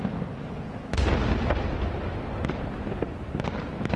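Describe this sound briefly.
Aerial fireworks shells bursting in quick succession: a steady run of sharp bangs and crackles, broken by several heavier booms that trail off into a rumble.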